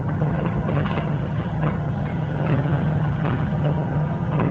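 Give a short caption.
Hitachi hydraulic excavator's diesel engine running steadily under load while its bucket breaks up and drags wooden house-demolition debris, giving irregular cracks, knocks and clatters of splintering timber.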